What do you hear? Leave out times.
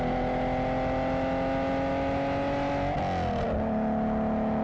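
Datsun Z's L28 straight-six engine, heard inside the cabin, accelerating through the gears of a swapped-in Nissan CD009 six-speed gearbox.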